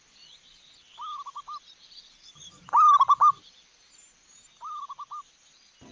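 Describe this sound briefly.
Zebra dove (perkutut) cooing.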